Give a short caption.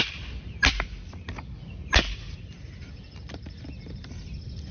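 Cold Steel Frontier Hawk tomahawk chopping and splitting small pieces of wood on a chopping block: about a dozen sharp, irregular chops.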